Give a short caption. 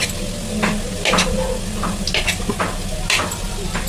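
Kitchen knife slicing a soft steamed colocasia-leaf roll on a plate.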